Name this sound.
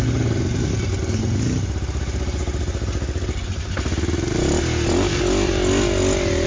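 dirt bike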